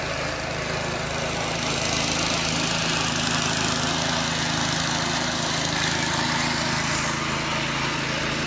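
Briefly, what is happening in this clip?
An engine running steadily at an even pitch.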